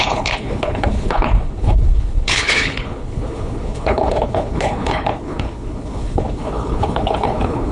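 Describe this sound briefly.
Plastic LEGO Technic parts clicking and clattering as pins are pressed into beams and pieces are fitted together by hand: many short, irregular clicks with a few louder clusters.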